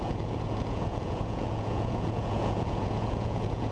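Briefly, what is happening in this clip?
Deutz-Fahr Agrotron 115 MK3 tractor's 4.8-litre Deutz BF6M 1012 EC six-cylinder turbo diesel (125 hp) running at a constant speed as the tractor drives along a road, a steady low engine note that neither rises nor falls.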